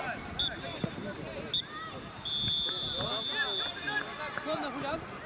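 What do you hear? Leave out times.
Players' voices calling out across an outdoor football pitch.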